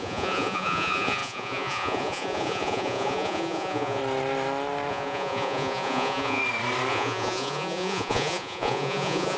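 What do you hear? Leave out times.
Racing car engines revving hard up and down, with the engine note repeatedly climbing and dropping, mixed with tyres skidding and squealing through a corner.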